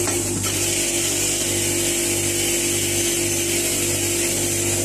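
Bench grinder with a wire wheel running with a steady motor hum, its wire brush scrubbing rust off the steel handle of a nail puller with a hiss. A few light clicks come just after the start. Near the end the scrubbing stops while the motor hum goes on.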